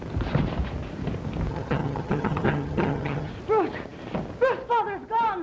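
Irregular thuds and scuffling, then several short shouted exclamations in the last two seconds, over a steady soundtrack hiss.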